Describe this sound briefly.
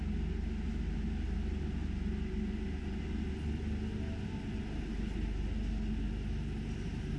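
Steady low rumble of an underground metro station, with a few faint clicks.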